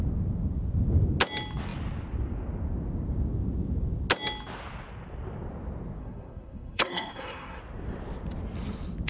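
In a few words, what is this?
gunshot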